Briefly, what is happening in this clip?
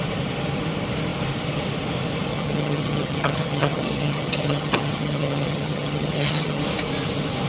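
Ghee-fried paratha sizzling steadily on a hot iron tawa.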